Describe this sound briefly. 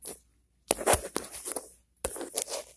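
Handling noise from a phone being moved about in the hand: irregular rubbing and rustling against the microphone, with scattered knocks.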